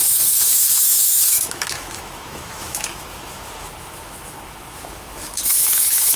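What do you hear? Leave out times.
Aerosol spray-paint can hissing in five bursts with pauses between.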